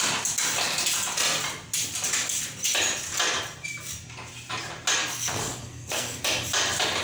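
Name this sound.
crutches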